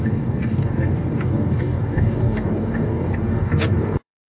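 Car's turn-signal indicator ticking steadily, about two to three ticks a second, over the low rumble of the engine and tyres heard inside the cabin. The left signal is on for leaving a roundabout. A sharper click comes near the end, then all sound cuts off abruptly.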